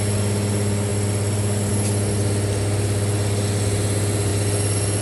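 Steady low mechanical drone from running machinery, holding one pitch and level throughout.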